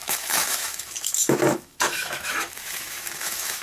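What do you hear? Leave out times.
Plastic bubble wrap crinkling and rustling as a bubble-wrapped parcel is handled and opened, its packing tape pulled and cut with scissors.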